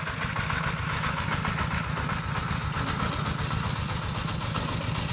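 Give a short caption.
Single-cylinder diesel engine of a two-wheel công nông tractor being started.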